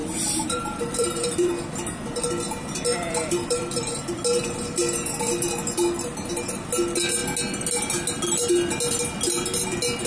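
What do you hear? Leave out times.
Livestock bells on a herd of goats and sheep clanking and ringing irregularly as the animals move about.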